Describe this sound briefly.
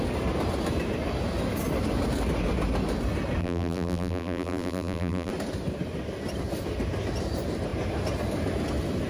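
Freight train cars rolling past close by.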